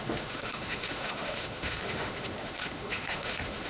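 Handling noise as a nylon strap is threaded through the mounting slots of a Moultrie A300i trail camera's plastic housing: quiet rustling of the webbing with a few light clicks and scrapes against the plastic.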